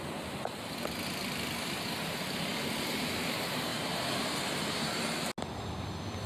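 Steady rumble of city road traffic, with a metro train pulling away along the elevated track and fading into it. Two short sharp ticks about a second in, and a brief dropout near the end.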